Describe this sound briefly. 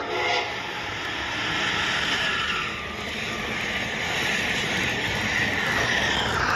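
Motorised LEGO train running on plastic track, a steady whirring motor and wheel clatter that grows louder as the train comes close.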